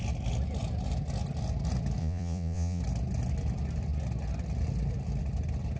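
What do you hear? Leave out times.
Corvette V8 running at low revs with a steady, deep exhaust note as the car creeps forward.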